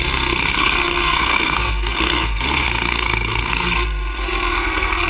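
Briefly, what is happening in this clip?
Dirt bike engine running at a steady idle.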